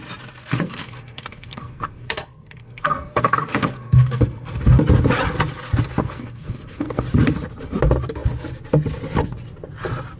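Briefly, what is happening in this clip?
Plastic wrapping crinkling and paper sheets rustling as they are handled and unfolded, in dense, irregular rustles and crackles.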